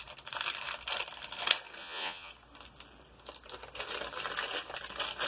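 Small plastic packet of an LOL Surprise doll crinkling as it is handled and torn open, with one sharp click about two seconds in and a quieter pause around three seconds in.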